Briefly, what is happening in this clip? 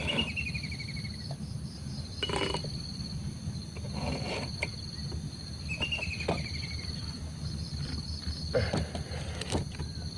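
A round file rasping on the cutter teeth of a chainsaw chain during hand sharpening.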